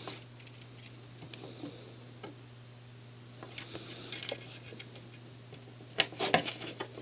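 Soft, scattered clicks and scratchy ticks of a soldering iron tip and thin copper wire working along the pins of a surface-mount IC, desoldering it by the copper-wire method. The clicks come closer together and louder about six seconds in, over a steady low hum.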